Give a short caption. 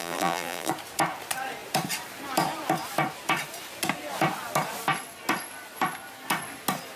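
Meat cleaver chopping a cooked chicken through the bone on a thick round wooden chopping block.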